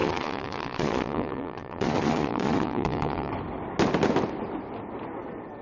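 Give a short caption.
Aerial fireworks shells bursting overhead.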